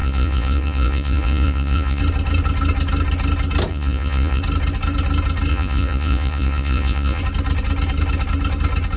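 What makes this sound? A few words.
car engine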